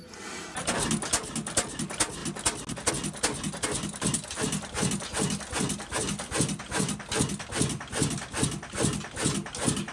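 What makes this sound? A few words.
stationary engine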